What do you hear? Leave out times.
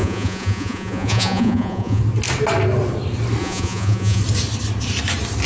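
A rat moving about inside a wire cage trap: irregular light clicks and rattles of the wire, over a low steady hum.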